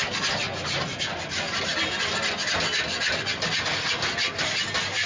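Rapid, repeated scraping and rubbing at a cast-iron chapti pan on a gas burner, as the cook works the pan with a cloth in his hand while the pitha cooks.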